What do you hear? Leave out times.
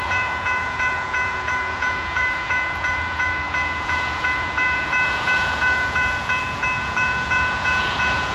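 Railroad crossing bell ringing steadily while an approaching Amtrak train's Genesis locomotive sounds its horn in the grade-crossing pattern: long, long, short, long. The last blast, the loudest, drops in pitch as the locomotives pass, and the rumble of the train going by follows.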